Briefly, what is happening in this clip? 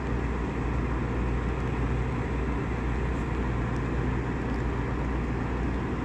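ACE diesel passenger train at a station platform.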